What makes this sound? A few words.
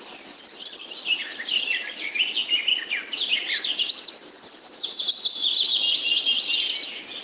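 birds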